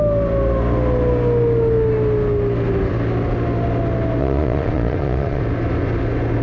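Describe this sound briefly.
Japanese police patrol car siren sounding close behind a motorcycle, over engine and wind noise.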